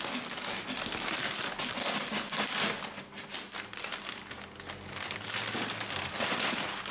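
Masking paper crinkling and rustling as it is handled and pressed around a Vespa scooter's painted bodywork, with masking tape being pulled off its roll. The crackle comes and goes and is loudest near the end.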